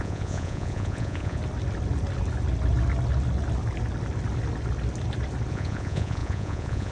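Chicken curry simmering in a frying pan: the thick sauce bubbling with many small pops, over a steady low hum.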